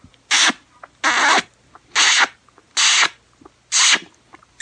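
Close, noisy breathing: short breaths or sniffs at a steady pace of about one a second.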